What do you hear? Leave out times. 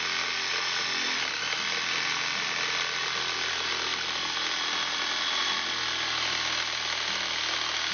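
Blue electric jigsaw running steadily with a high whine as it cuts around a car tyre's sidewall beside the steel wheel rim, to free the tyre from the wheel.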